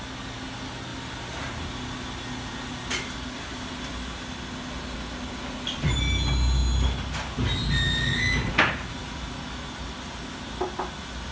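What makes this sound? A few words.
jet bridge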